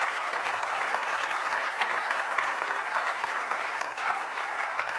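Auditorium audience applauding: sustained, steady clapping from many hands.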